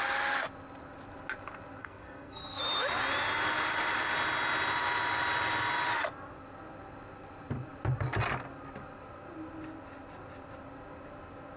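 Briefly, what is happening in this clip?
Small cordless drill drilling two holes into a plastic fan blade to take weight off and balance the fan.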